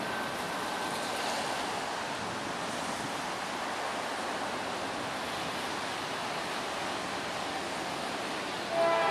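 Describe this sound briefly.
A steady rushing background noise.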